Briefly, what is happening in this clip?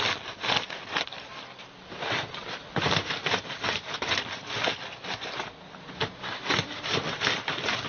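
A paddle blade scraping mussels and other marine growth off the bottom of an upturned dinghy: many rough scrapes and sharp clicks in quick succession.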